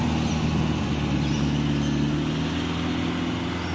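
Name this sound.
vehicle engine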